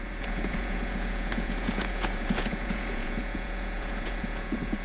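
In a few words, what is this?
hum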